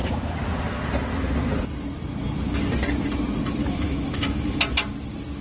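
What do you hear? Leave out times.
Metal utensils knocking and scraping on a flat iron griddle and a steel plate as pav bhaji is scooped and served, a handful of sharp clinks.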